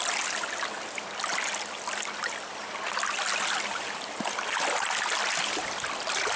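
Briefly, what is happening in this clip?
Small waves lapping on a lakeshore.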